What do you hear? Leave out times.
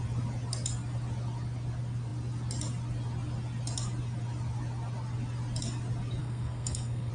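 Computer mouse clicking: about eight short, sharp clicks at irregular intervals over a faint steady low hum.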